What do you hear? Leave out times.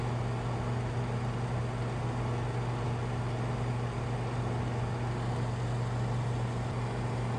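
Paint booth exhaust fan running with a steady, unchanging hum.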